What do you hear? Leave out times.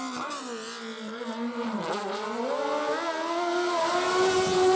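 Single-seater open-wheel race car's engine running at high revs.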